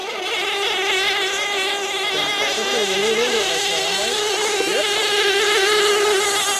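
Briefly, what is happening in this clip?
Radio-controlled tunnel hull model boat's small two-stroke engine screaming at high revs as the boat runs flat out on the water, a steady high-pitched buzz whose pitch wavers slightly.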